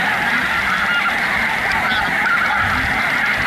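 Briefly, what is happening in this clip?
A large flock of wild geese on a lake honking and calling continuously, a dense, steady chorus of many overlapping voices.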